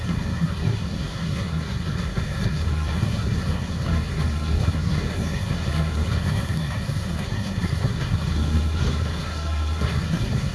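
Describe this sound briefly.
Small rice combine harvester's engine running steadily as the machine cuts and threshes rice.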